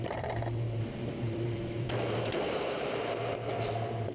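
Steady drone of an indoor shooting range's ventilation, broken by a few short, sharp clicks, the sharpest about two seconds in.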